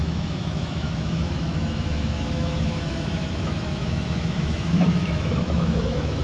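Water running steadily from a basin mixer tap and draining through a repaired bottle trap, run to test the trap for leaks. A brief low bump about four and a half seconds in.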